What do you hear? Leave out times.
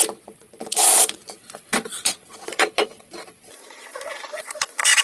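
A cordless drill driving screws into hardwood in a series of short bursts.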